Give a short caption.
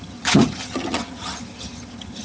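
Hand work on a plywood board: a few sharp knocks of wood scraps being set down, between runs of short rustling and scraping strokes from crumpled brown paper and wood glue being spread with a popsicle stick.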